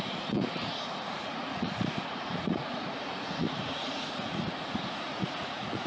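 Twin GE CF34-10E5 turbofans of an Embraer E-190 airliner running on the runway at line-up, heard from a distance as a steady roar, with irregular low thumps over it.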